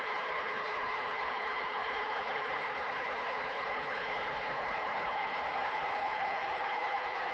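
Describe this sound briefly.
Model train running past: a steady rumble and whir of its cars' wheels on the track.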